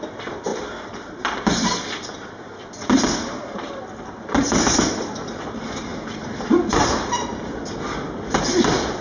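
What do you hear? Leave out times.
Boxing gloves punching a hanging heavy bag.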